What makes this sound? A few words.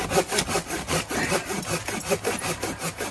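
hand saw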